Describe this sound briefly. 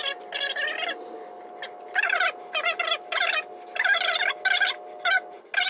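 High-pitched, chipmunk-like chatter: talking sped up in a fast-forwarded stretch, broken into short bursts with pauses, over a faint steady tone.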